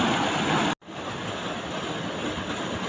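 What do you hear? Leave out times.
Rushing white water of a rocky waterfall cascade, a loud steady rush.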